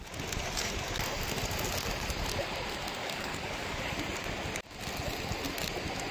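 Open wood fire crackling under a wok of curry gravy simmering over it: a steady hiss with scattered small pops.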